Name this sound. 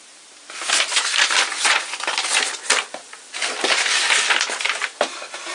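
paper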